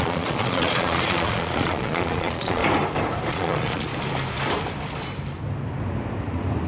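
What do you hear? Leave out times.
Excavator tearing apart a wood-frame house: repeated crashes of wood splintering and cracking, breaking glass and falling debris, over the steady drone of the excavator's diesel engine.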